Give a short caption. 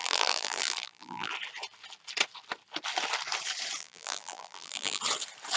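Pink tissue paper being unfolded and smoothed by hand, rustling and crinkling in irregular bursts with sharp crackles.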